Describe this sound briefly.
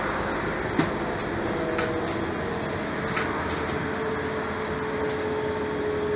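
Cabin noise of a moving road vehicle: steady running and road noise with a motor whine that slowly falls in pitch.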